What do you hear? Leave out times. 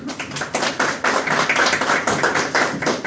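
Audience clapping.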